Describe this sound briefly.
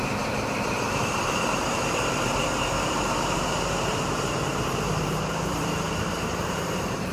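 Diesel engine of a Class 43 HST power car running with a steady high whine over a low engine note.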